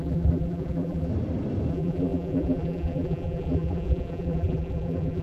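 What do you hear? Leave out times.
Mark VII ChoiceWash XT rollover car wash machine running, heard from inside the car as a steady low rumble.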